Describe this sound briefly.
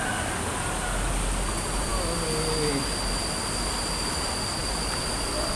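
Steady rush of a fast-flowing river.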